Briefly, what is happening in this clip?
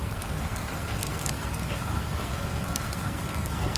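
Heavy rain pouring down.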